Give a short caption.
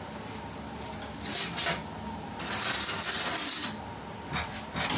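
Metal spanners and fittings clinking and clattering in irregular quick clusters.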